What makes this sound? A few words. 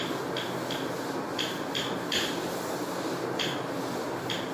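whiteboard eraser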